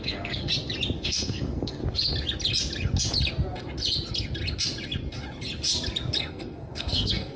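Small parrots, budgerigars among them, chirping: a steady run of short, high chirps, several a second, one after another.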